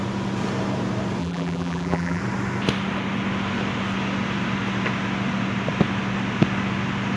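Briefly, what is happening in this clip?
Steady machine hum with an even hiss, and a few faint clicks.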